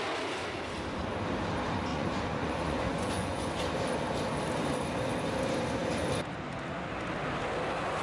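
Train running past on the rails with a steady rolling rumble; a faint high whine joins about a third of the way in and stops with a sudden drop in level about two-thirds through.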